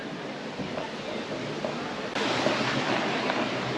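Steady rushing water of a mill creek and a gristmill's waterwheel. It is fainter at first, then suddenly louder and brighter from a little over two seconds in.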